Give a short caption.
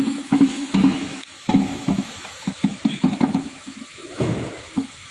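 Casing bolts of a Maruti WagonR gearbox being unscrewed with a T-handle socket wrench.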